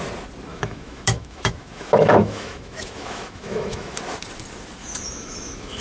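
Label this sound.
mallet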